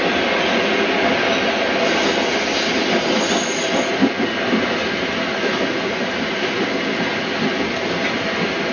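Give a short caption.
New York City subway train running, heard from inside the car.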